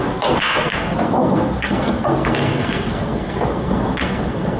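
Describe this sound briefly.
Pool balls clacking.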